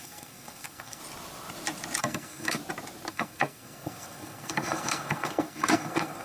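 Irregular clicks and light knocks of a circuit board being handled and set onto a CD drive's plastic chassis, busiest about one and a half seconds in and again around four and a half to five and a half seconds in.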